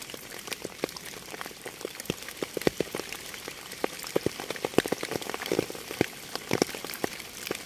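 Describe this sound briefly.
Steady rain, with many separate drops striking nearby at irregular moments over a continuous hiss.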